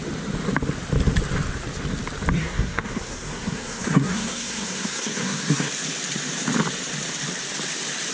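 Steady rush of a small waterfall and mountain stream. For about the first half it is mixed with knocks and low rubbing of clothing on the body-worn microphone as the wearer climbs over rocks. After that the water hiss carries on alone, brighter.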